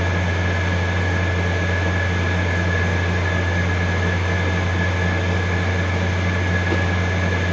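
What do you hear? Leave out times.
Steady low machine hum with a constant high whine over it, from a running appliance in the room.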